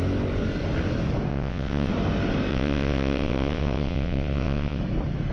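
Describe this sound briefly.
Yamaha WR250R's single-cylinder four-stroke engine running under varying throttle, revs rising and falling, with wind noise on the microphone.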